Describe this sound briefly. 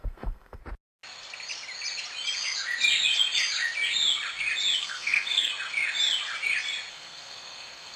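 Savanna ambience: birds calling with repeated short chirps and whistles over a steady high tone.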